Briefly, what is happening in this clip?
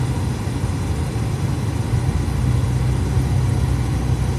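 Swollen, muddy river rushing over a concrete ford, a steady low rumble of fast water.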